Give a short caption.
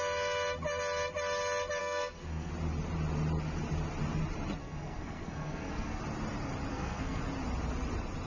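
Bus engine running steadily as the bus climbs a winding hill road.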